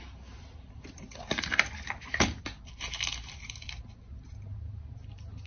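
Rustling with a run of small sharp clicks, made by a hand and a dwarf hamster moving on a plastic surface, loudest between about one and three seconds in.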